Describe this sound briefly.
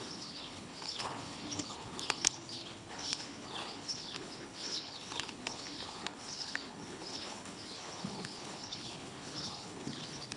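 Small birds chirping busily and continuously, over the soft footfalls of a horse trotting on arena sand.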